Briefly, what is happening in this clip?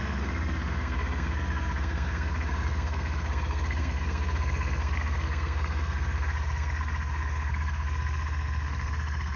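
2018 Kawasaki Ninja 400's parallel-twin engine starting and settling into a steady idle, a cold start after sitting through a long winter.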